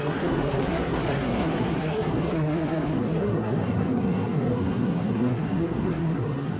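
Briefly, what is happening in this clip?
A pack of BriSCA F1 stock cars' V8 engines racing, loud and continuous, the engine notes rising and falling as the cars accelerate and lift through the bends.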